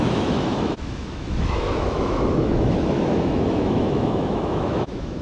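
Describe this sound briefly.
Ocean surf breaking and washing up the sand in repeated swells, with wind buffeting the microphone.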